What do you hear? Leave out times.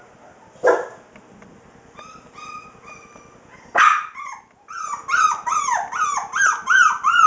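Olde English Bulldogge puppies whining and yipping.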